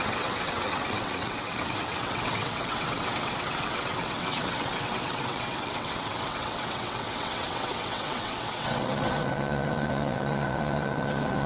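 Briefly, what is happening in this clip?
Heavy crane lorry's diesel engine running steadily.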